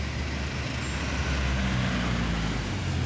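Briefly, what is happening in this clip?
Road traffic: cars rolling slowly past close by, a steady low engine hum with tyre noise on asphalt.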